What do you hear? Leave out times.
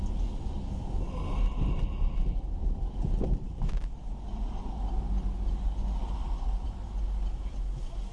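Car engine and road rumble heard from inside the cabin while driving.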